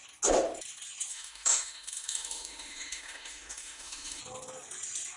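Two sharp metallic clangs about a second apart, metal striking metal, the first louder and ringing briefly.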